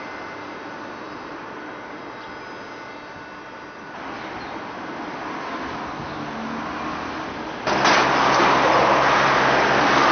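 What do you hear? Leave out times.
Blackpool tram passing close on ballasted track, its wheels running on the rails and the noise building as it nears.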